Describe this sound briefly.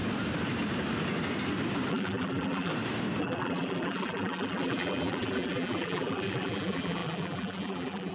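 Double-stack intermodal freight cars rolling past close by: a loud, steady rumble and clatter of steel wheels on the rails.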